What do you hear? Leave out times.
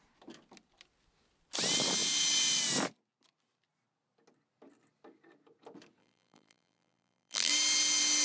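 Cordless drill-driver driving screws through a cedar fence picket into the gate's 2x4 frame.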